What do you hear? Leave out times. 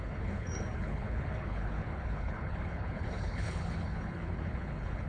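Steady low rumble of a car heard from inside the cabin, with no distinct events.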